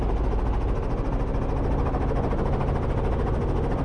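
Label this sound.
helicopter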